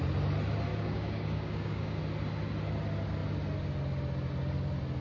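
Dump truck's diesel engine revving up, held at high revs for several seconds, then dropping back just before the end, as when the engine drives the hydraulic hoist to tip the bed.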